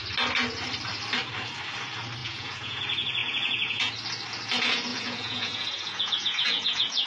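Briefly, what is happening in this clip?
Metal clicks and clunks from the lid and clamp handle of a stainless-steel vacuum fryer being closed and screwed down by hand.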